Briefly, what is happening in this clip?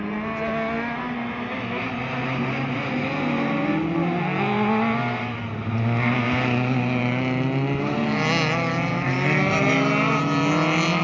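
Several 1.6-litre-class race cars' engines revving, their pitch climbing and dropping again and again as they brake for the turn and accelerate away through the gears, with engines overlapping.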